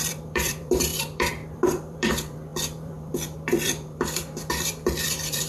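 A wooden spatula scraping dry flour around the bottom of a stainless-steel Instant Pot inner pot, in strokes about two a second with a short pause about three seconds in. The flour is being toasted dry as the base of a roux.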